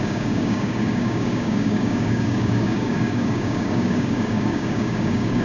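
Domestic cat purring steadily while being scratched under the chin: a continuous low rumble.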